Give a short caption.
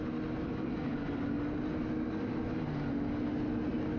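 Snowmobile engine running while riding along a trail, its pitch rising and falling as the throttle is opened and eased.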